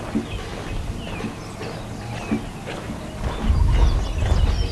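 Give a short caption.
Footsteps walking on a concrete driveway, a regular series of short knocks.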